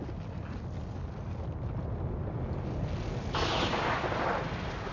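Eyjafjallajökull's explosive eruption: a continuous low rumble from the ash vent, with a louder blast about three and a half seconds in as ash and rock are thrown out.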